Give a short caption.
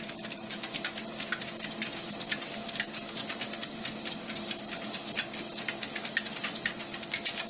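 Motorized treadmill running with a steady hum, overlaid by fast, irregular clicking of two corgis' claws and paws pattering on the moving belt as they trot.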